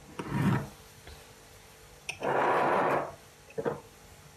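Glass bowls being moved on a kitchen countertop: a short scrape about half a second in, a longer rubbing slide of glass on the counter around the middle, and a light knock near the end as a bowl is set down.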